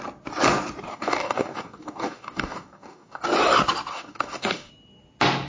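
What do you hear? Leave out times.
Small cardboard box being opened by hand and a halogen headlight bulb slid out: rustling and scraping of the card.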